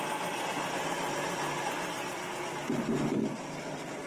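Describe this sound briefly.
South Bend engine lathe running on its 575-volt motor, the threading change gears turning with a steady mechanical run; the owner thinks it may need oil or an oil change.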